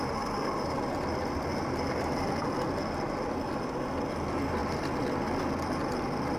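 MX-Cool Aries electric coffee grinder running at its top speed of 150 RPM, its outer burr turning against a static inner burr as it grinds a 20 g dose of coffee beans: a steady grinding noise that holds at an even level.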